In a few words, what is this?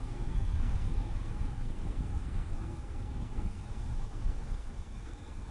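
vehicle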